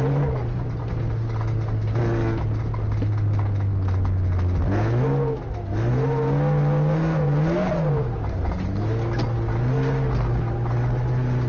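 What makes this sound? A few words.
car engine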